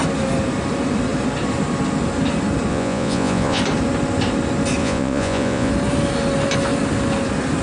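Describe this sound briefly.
JCB 3DX backhoe loader's diesel engine and hydraulics running steadily with a constant whine that sags in pitch briefly a few times as the backhoe arm takes load.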